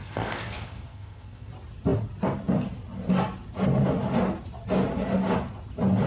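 A heavy neodymium magnet being shifted and rubbed around on the plastic cabinet of a CRT TV, making irregular scrapes and dull knocks from about two seconds in. A sharp click comes at the very start.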